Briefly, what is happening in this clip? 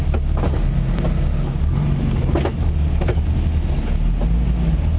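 Jeep engine running under load, its revs rising and falling as it climbs and crawls, with a few sharp knocks from the drive. The sound starts abruptly just after a silent moment.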